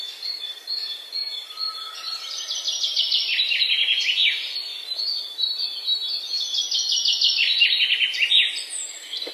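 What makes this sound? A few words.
bird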